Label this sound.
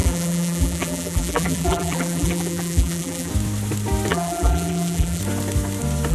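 frying food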